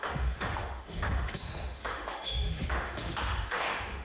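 Table tennis rally: a celluloid-type plastic ball clicking back and forth off the rubber-faced bats and the table top in a quick, uneven series of sharp knocks. A few short high squeaks come in about the middle.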